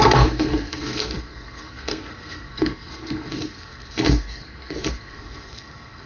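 A hammer pounds turkey breast flat inside a plastic zip-top bag on a table, about three heavy thuds a second, stopping about half a second in. After that there are only faint taps and rustles as the meat is pressed into panko crumbs, with one soft knock near the middle.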